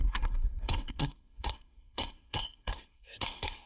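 Footsteps on dirt slow to a stop, then a handgun fires a quick string of about eight shots at steel targets. Steel plates ring after the last hits.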